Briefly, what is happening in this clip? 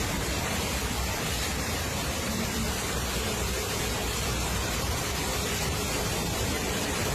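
High-pressure water jets of a drive-through truck wash spraying a dump truck's body and wheels: a steady rushing hiss of spray.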